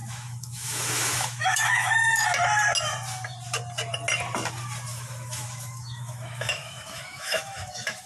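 Metal clinks and taps of a wrench working the mounting bolts of a truck engine's fan clutch. From about one and a half seconds in, a loud drawn-out animal call slowly falls in pitch and trails on almost to the end, over a steady low hum that drops out about six and a half seconds in.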